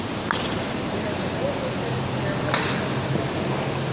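A putter striking a golf ball once on a long putt: a single sharp click about half a second in.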